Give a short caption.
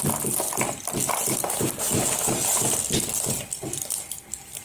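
A heap of slate pencils clinking and rattling as hands stir, scoop up and drop them back into the pile, a continuous dense clatter of small dry clicks.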